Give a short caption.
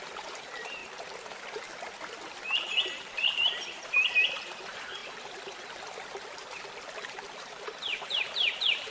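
Small woodland stream running over rocks in a steady rush. A songbird sings about six short phrases of quick, high notes over it, louder than the water.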